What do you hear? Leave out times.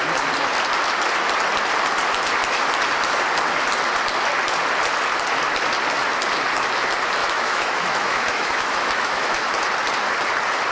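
Concert audience applauding steadily.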